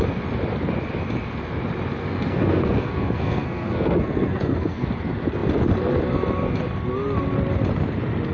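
Motorcycle riding at speed: a steady rumble of engine, road and wind buffeting the microphone, with two louder knocks about three and four seconds in.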